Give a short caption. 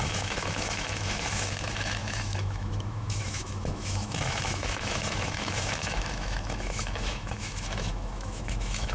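Dry chalky pigment powder and small lumps being crushed and crumbled: continuous crackling and crunching, with occasional sharp snaps and a few brief pauses.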